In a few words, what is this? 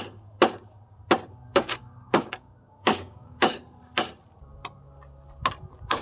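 tool striking wood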